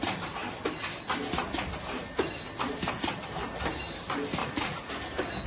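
A rigid box wrapping machine running, its pneumatic mechanisms making a steady clatter of sharp clicks and knocks several times a second as it wraps and tucks the edges of paper-covered boxes.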